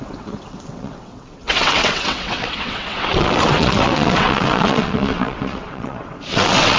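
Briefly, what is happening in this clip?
Thunder rolling in a thunderstorm.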